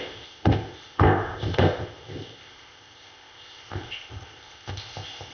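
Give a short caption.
Footsteps on bare pine stair treads as a person climbs the stairs.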